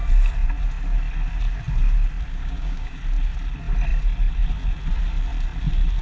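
Wind buffeting the microphone in uneven gusts, over the rush of water along the hull of a J/105 racing sailboat under way.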